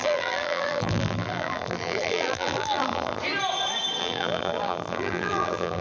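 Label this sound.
crowd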